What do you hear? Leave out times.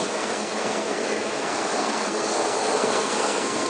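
Kanto Railway KiHa 0 series diesel railcar pulling into a station platform and standing there with its engine running: a steady, even rushing noise that hardly changes in level.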